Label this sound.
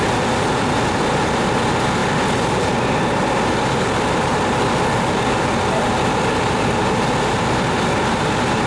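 fire truck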